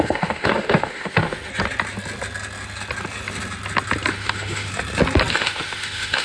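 Handling noise from a phone being moved about: irregular knocks and clicks over a faint steady low hum.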